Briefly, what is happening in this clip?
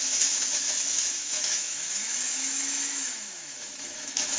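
Ice cubes clattering into the jar of a Vitamix Super 5000 blender, a few knocks as the lid goes on.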